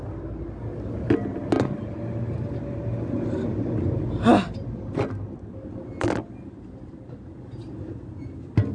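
Someone climbing a truck's steps with a phone in hand: several sharp knocks and bumps, the loudest about four and a half seconds in, over a steady low rumble.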